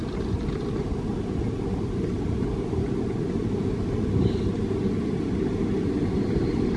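Low, steady rumble of street traffic, with a car growing louder as it approaches and passes near the end.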